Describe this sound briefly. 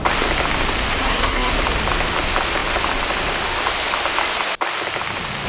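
Steady, heavy rain falling, a dense even hiss.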